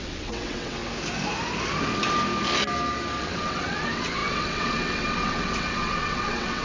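Electric drive motors of an Alimak rack-and-pinion construction hoist running up to speed. The whine climbs in pitch and levels off, then a second, higher whine climbs about three and a half seconds in and holds steady, with a sharp metallic knock about two and a half seconds in.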